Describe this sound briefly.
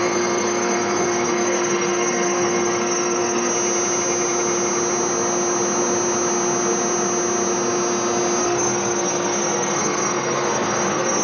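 Spindle of a 5-axis Legacy CNC router running steadily while its V-bit carves grooves into a poplar block, a steady high whine and a lower hum over the noise of the cut.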